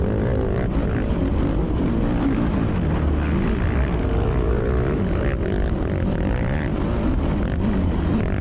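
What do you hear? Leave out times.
Yamaha YFZ450R single-cylinder four-stroke ATV engine at a race start. It runs steadily.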